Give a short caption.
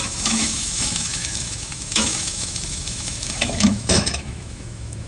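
Steaks sizzling on the grate of a barrel smoker-grill over the fire, with sharp clicks of metal tongs against the grate now and then.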